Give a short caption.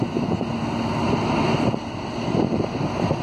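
Wind buffeting the microphone in uneven gusts, over a low steady hum from the MS Chi-Cheemaun car ferry as it moves past the quay.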